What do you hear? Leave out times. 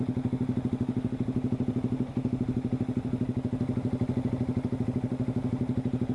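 Motorcycle engine idling steadily at a standstill, with a fast, even pulse and no revving.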